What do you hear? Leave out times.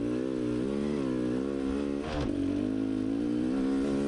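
Beta Xtrainer 300 two-stroke dirt bike engine running under way, its revs rising and falling again and again with the throttle.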